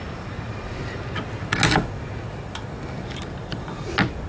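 Lever-and-blade clam shucker working on a hard-shell cherrystone clam: sharp clicks as the blade is levered against the shell in its groove, the two loudest a little over two seconds apart, with a few faint ticks between.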